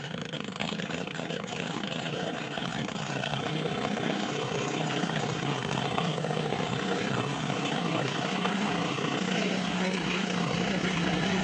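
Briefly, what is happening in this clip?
Pulling garden tractor's engine running at a fairly steady speed, growing steadily louder as the tractor comes up close.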